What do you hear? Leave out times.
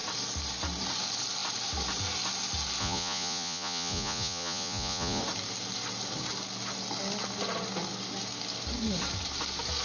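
Vegan crispy chicken pieces, bell pepper and onion sizzling in grapeseed oil in a nonstick frying pan, stirred with a wooden spatula that scrapes and knocks against the pan. A steady frying hiss.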